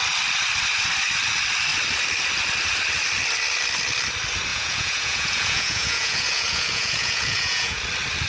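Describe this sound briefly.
Angle grinder starting up and grinding into the steel bit locked in a demolition hammer's tool holder.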